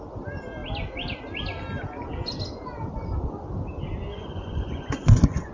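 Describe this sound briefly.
Small birds chirping and twittering in short repeated calls.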